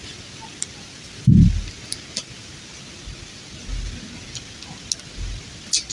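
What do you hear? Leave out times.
Sparse light clicks of small segments of a toy chain being handled and pulled apart by fingers.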